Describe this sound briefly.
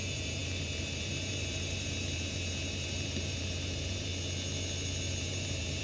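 Samsung SV0844A 5400 rpm IDE hard drive spinning during a benchmark's linear read test. It gives a steady low hum and a high whine from its spindle bearings.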